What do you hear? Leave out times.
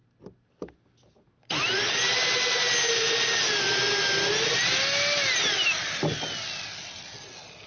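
Cordless drill driving a large hole saw through the plastic wall of a pond settlement tank. First a few small clicks as the bit is handled.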